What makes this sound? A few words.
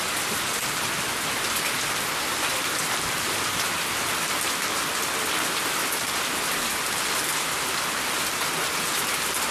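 thunderstorm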